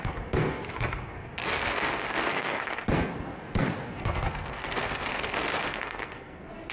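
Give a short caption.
Aerial firework shells bursting in rapid succession during a pyrotechnic display.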